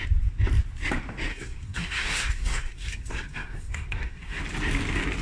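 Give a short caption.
Samoyed dog panting.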